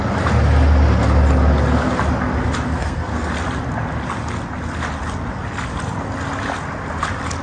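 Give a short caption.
Steady rushing noise.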